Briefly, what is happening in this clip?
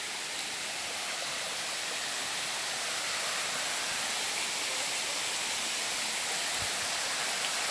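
Shallow stream running over rocks in small cascades.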